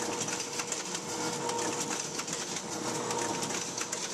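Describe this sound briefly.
A Duplo 1060 twin-tower collator and 4000 booklet maker running a test job. It makes a continuous mechanical clatter of rapid clicks over a steady hum and a high hiss.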